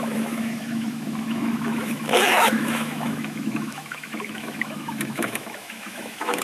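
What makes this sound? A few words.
boat motor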